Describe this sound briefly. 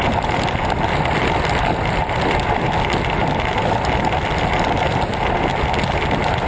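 Steady rushing wind noise on a bicycle's handlebar-mounted camera microphone while the road bike rolls along at speed, mostly a low, even roar with no breaks.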